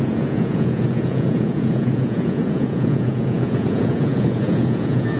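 Steady drone of a B-17 Flying Fortress's four radial engines, heard from inside the aircraft as it rolls out after landing.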